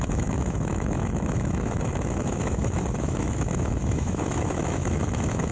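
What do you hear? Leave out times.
Freefall airstream rushing over a skydiver's camera microphone: loud, steady wind noise with a heavy low rumble.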